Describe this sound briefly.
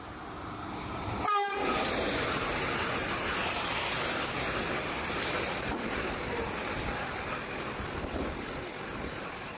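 Freight trains passing close on electrified track.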